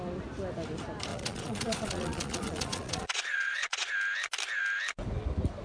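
Manual typewriter keys clattering in quick, irregular strokes over nearby voices and street chatter. About three seconds in the sound cuts to three identical short, high, wavering tones, then to open street noise.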